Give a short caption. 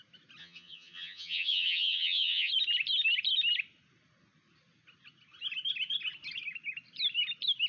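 Sooty-headed bulbul (kutilang) singing.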